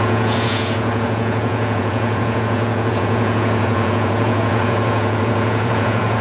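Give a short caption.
Class 55 Deltic diesel locomotive standing with its Napier Deltic two-stroke engines running at idle, a loud, steady, deep hum.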